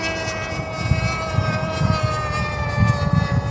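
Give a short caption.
Small fuel-burning engine of a radio-controlled speed plane running at high revs in flight, a steady high-pitched whine whose pitch slowly falls as the plane passes and draws away. An uneven low rumble of wind on the microphone runs underneath.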